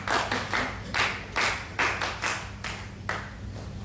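A small group of people clapping for a felicitation on stage: about a dozen distinct, uneven claps that thin out and stop about three and a half seconds in.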